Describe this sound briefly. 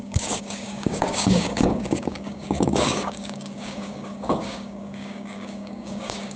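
Cardboard parcel being opened and handled by hand: irregular tearing, scraping and crinkling of cardboard and paper, with scattered sharp knocks and clicks as the box is moved on the table.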